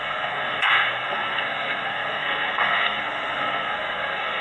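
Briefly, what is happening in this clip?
Steady hiss of the recording's noise floor, with a few light clicks and knocks scattered through it.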